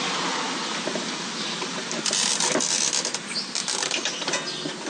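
Nylon zip ties being pulled through their locking heads: two quick runs of ratcheting clicks, one a little past two seconds in and a shorter one around four seconds.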